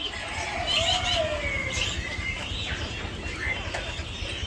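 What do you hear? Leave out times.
Caged market animals chirping and tweeting: many short high calls overlapping.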